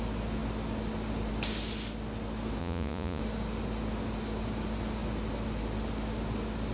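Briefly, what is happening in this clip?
Automatic powder coating booth running while its spray guns put out powder: a steady drone and hum of moving air.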